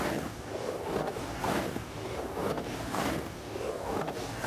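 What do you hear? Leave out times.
Skateboard wheels rolling on a concrete bowl, a rushing rumble that swells and fades as the skater carves up and down the walls.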